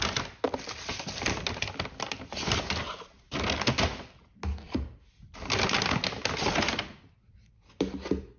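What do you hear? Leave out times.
Kraft paper takeaway bag rustling and crinkling in irregular bursts as food is lifted out.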